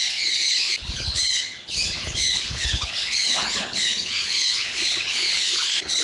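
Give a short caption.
A flock of aviary parrots squawking and calling all at once, a constant high-pitched din.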